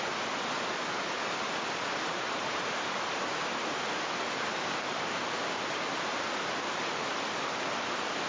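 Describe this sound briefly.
Steady rush of river rapids: whitewater pouring over rocks, a continuous even noise with no breaks.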